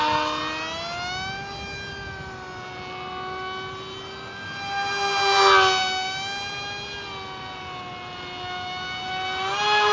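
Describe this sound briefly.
Tiny 8 mm electric motor spinning a direct-drive prop on a micro foam delta wing: a steady high whine with many overtones.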